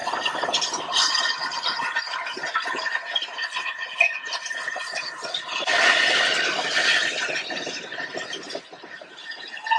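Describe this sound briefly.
Steam-hauled train of LNER A3 Flying Scotsman with its carriages running past: a steady stream of clicks and rattles from wheels on the rails, with squealing tones over them.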